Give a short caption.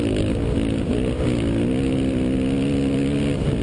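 Dirt bike engine running hard, its pitch rising and falling repeatedly with throttle and gear changes, over steady wind noise on the helmet camera.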